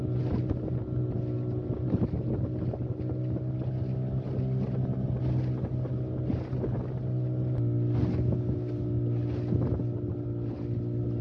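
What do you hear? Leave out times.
Outboard motor driving a small fibreglass boat at speed, a steady engine hum with water splashing and slapping against the hull.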